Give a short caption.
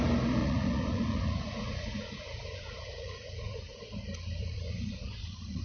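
Diesel engine of a laden light cargo truck pulling away up a hill road.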